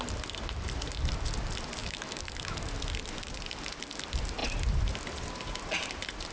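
Fountain water splashing and pattering steadily as the jet falls back into its stone bowl, with a low rumble at times. It cuts off suddenly near the end.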